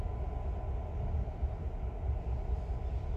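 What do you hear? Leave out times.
Train running past, a continuous low rumble with a steady droning hum over it, slowly fading.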